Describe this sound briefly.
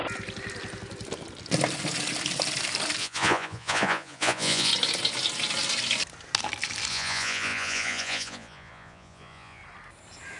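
Water and liquid sounds, running, splashing and pouring, which change abruptly several times.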